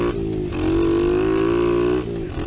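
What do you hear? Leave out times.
Kawasaki KLX110 pit bike's four-stroke single-cylinder engine being ridden hard, revving up and dropping back many times as the rider works the throttle and shifts gears, its pitch climbing and falling over and over.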